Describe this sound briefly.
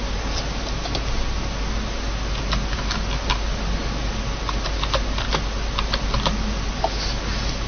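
Computer keyboard being typed on as a password is entered, in irregular runs of sharp key clicks over a steady low hum.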